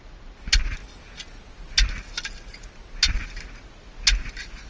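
Four sharp knocks, evenly about one every 1.2 seconds, like a tool striking to break chunks loose.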